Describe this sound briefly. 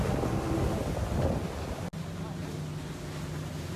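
Yamaha 250 four-stroke V6 outboard running at speed, with rushing wake water and wind on the microphone.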